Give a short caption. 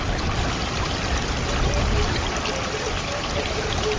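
Steady heavy rain falling on jungle foliage.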